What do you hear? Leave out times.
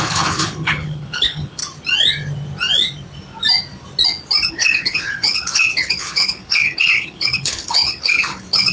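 White-rumped shamas calling: a busy run of short chirps, whistled notes and sharp clicks.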